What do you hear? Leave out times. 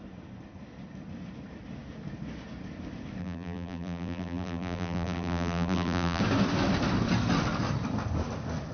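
Muki freight tram motor cars towing a MillFAV metro car pass on tram tracks, the steel wheels rumbling and clacking over the rails.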